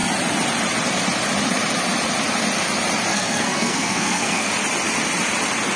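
Shallow stream rushing over rock slabs and small cascades, a steady, even hiss of running water.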